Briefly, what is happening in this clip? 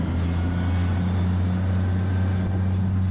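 Diesel engine of a GE 80-ton switcher locomotive running steadily under way.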